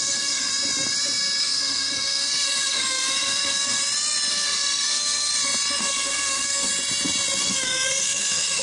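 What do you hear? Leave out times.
Small electric motor driving a LEGO Technic gear train, a steady high-pitched whine that wavers slightly in pitch, with a few light clicks from the mechanism.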